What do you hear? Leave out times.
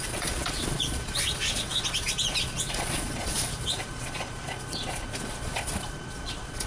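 American goldfinches chirping and twittering in short bursts.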